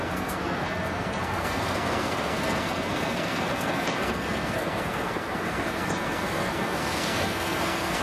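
Diesel engine and hydraulics of a long-reach demolition excavator running steadily under load, a dense low hum with a few faint knocks.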